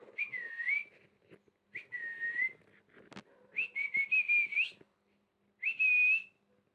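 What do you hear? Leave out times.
Young rose-ringed parakeet (Indian ringneck) whistling a string of short calls, each a brief rising or falling whistle, given in bouts with pauses between.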